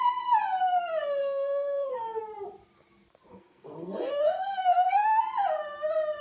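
A Lhasa Apso howling at an ambulance siren in long, wavering, siren-like howls. The first slides down in pitch and dies out about two and a half seconds in; after a short pause, a second swoops up, holds, and falls away near the end.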